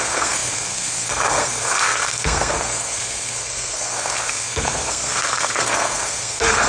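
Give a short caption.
Peanuts and garlic slices sizzling as they deep-fry in oil.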